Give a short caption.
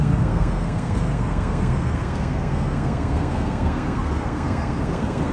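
Street traffic.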